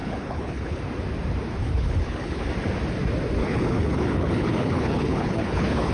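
Small waves breaking and washing up a sandy beach, a steady rush of surf that gets louder about halfway through, with wind buffeting the microphone.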